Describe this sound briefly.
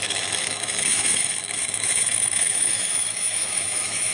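Jewellery pipe-forming and soldering machine running as its rollers and argon-shielded welding torch work a metal strip into tube.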